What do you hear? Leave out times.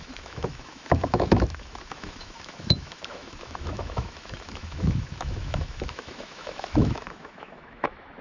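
Shallow water splashing and sloshing around a plastic sit-on-top kayak at the bank, with irregular knocks and bumps against the hull.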